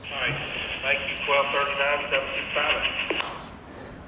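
A voice talking over a railroad two-way radio scanner, thin and narrow-sounding, from just after the start until about three and a half seconds in.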